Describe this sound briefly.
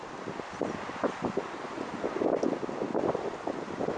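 Axial SCX10 Deadbolt RC crawler working over dry pine needles, dirt and small stones.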